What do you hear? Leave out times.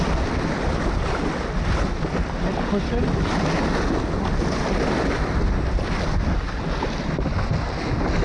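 Water rushing and splashing along the hull of a Cornish Shrimper 19 sailboat making way under sail, with wind buffeting the microphone.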